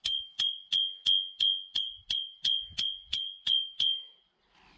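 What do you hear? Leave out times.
A Mora Companion HD stainless-steel knife chops repeatedly at an upright iron rod.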